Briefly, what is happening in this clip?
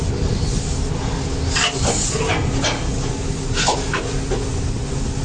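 Gravity-feed paint spray gun hissing in short bursts as silver paint is sprayed onto a muffler, over a steady low rumble of workshop machinery, with a few sharp knocks.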